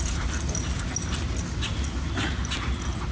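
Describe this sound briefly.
Two black German Shepherd puppies and a Dogo Argentino playing: faint, scattered short sounds of the dogs scuffling and chasing, over a low steady rumble.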